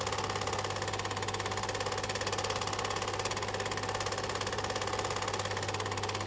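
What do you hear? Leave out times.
Cine film projector running: a steady motor hum with a fast, even clatter of the film mechanism.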